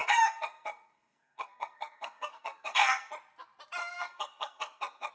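A chicken clucking: a run of short clucks, about two or three a second, broken by two louder, longer squawks, one right at the start and one about three seconds in.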